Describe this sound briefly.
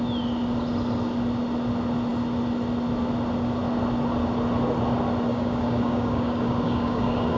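Steady mechanical drone with a constant low hum underneath, and a few faint, short bird chirps that fall in pitch now and then.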